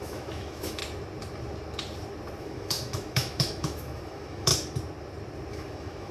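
A scattering of light clicks and taps from bottles and small kitchen items being handled on a counter, most of them in the middle of the stretch and the sharpest about four and a half seconds in, over a low steady hum.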